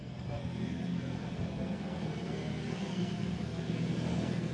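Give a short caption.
A pack of two-stroke racing kart engines running, first in a steady low drone.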